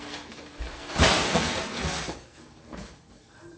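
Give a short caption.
Crumpled packing paper rustling and crackling as it is pulled from a cardboard box and handled.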